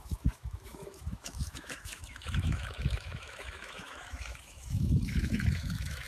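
Water trickling from a garden hose, with low rumbles, the loudest about five seconds in.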